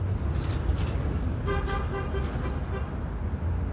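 Steady rumble of city street traffic, with a vehicle horn tooting in a quick series of short beeps for about a second midway.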